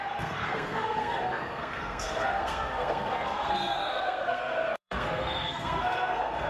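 Volleyball rally in a large hall: the ball being struck and hitting the wooden court under the shouts and cheers of players and spectators, echoing in the hall. The sound drops out for a moment a little past halfway.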